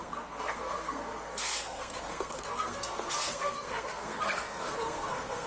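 A large flock of chickens clucking and chattering, with two short bursts of noise about one and a half and three seconds in.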